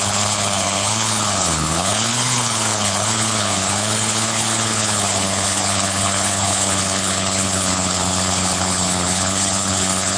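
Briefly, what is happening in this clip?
Homelite 410 two-stroke chainsaw running at full throttle while cutting through an oak log.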